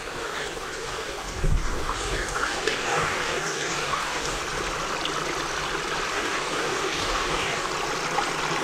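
A dog swimming through creek water, a steady sloshing and splashing of water around it. A louder thump about one and a half seconds in.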